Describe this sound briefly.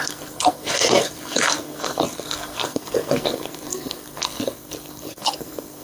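A person chewing and biting mouthfuls of puri soaked in chicken curry, eaten by hand: a continuous run of short smacks and clicks from the mouth, with louder bites now and then.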